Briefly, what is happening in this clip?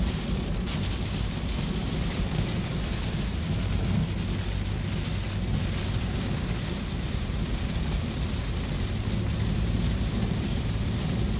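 Heavy rain pelting a moving car's roof and windshield, heard from inside the cabin as a steady loud rush over low road and engine noise.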